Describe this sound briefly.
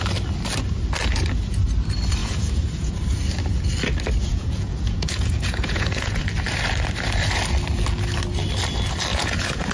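Small metal hand trowel scraping and digging into loose potting soil.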